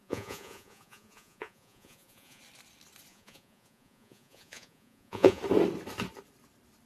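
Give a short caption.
Folded paper slips rustling and crinkling in several short bursts as they are drawn out of a bucket and unfolded by hand.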